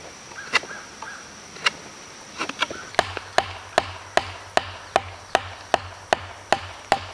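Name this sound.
wooden mallet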